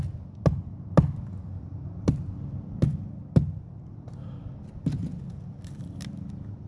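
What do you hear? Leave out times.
Splitting a big pine log with a Bowie knife.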